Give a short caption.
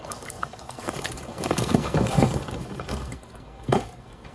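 Liquid bubbling steadily in an enameled cast-iron Dutch oven.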